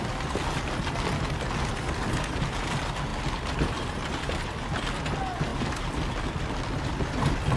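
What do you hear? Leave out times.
Horse-drawn carriage rolling, heard from inside the cabin: a steady low rumble with continuous rattling and creaking of the wheels and wooden body.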